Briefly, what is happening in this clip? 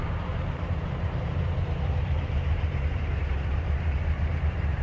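Big-rig semi truck's diesel engine idling close by, a steady low rumble.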